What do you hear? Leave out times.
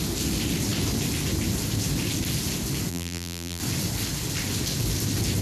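Steady rain hissing.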